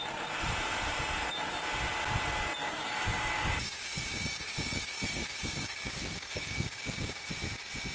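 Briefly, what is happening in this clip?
Table saw running and cutting the finger-joint slots in spruce boards.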